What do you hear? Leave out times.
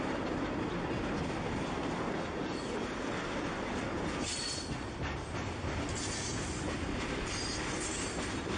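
Freight train passing at close range: the cars' wheels clatter over the rail joints in a steady run of clicks.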